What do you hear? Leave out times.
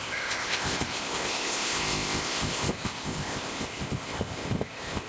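Small waves washing and breaking over flat shoreline rocks, a steady rushing wash of surf, with gusts of wind buffeting the microphone.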